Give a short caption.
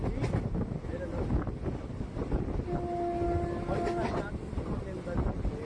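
Passenger train running at speed, heard from inside a general coach: a steady rumble with rail clatter.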